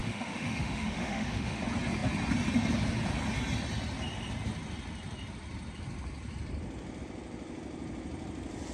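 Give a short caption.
LHB passenger coaches of an express train rolling past at speed.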